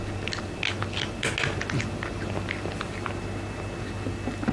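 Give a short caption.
A cat crunching dry kibble.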